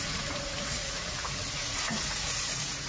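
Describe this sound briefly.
Food frying in hot oil in a pan, a steady sizzle.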